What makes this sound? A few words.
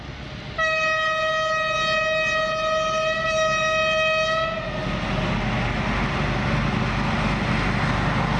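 diesel train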